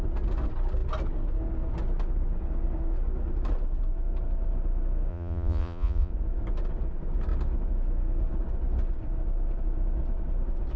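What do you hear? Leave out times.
John Deere 60D mini excavator's diesel engine running steadily under working load, with a held tone that comes and goes, and scattered clanks and knocks from the bucket working dirt and stumps.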